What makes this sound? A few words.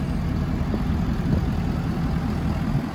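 truck engine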